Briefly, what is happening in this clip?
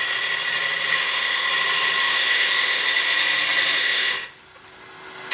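Bowl gouge taking pull cuts across the face of a honey locust burl bowl spinning on a wood lathe: a steady hiss of the cut.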